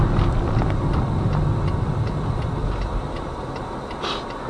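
A car's indicator relay ticking evenly, roughly three ticks a second, over the steady low rumble of the car running, heard inside the cabin.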